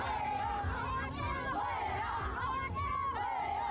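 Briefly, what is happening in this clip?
Crowd of Papuan highland marchers chanting together, many voices in a wavering call that rises and falls over and over, with crowd noise around them.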